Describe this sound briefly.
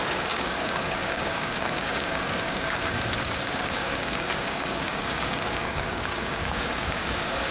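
Blower fan of an inflatable polar bear lawn decoration running steadily, a constant hiss with a faint hum, while it inflates the bear. Scattered light ticks sound over it.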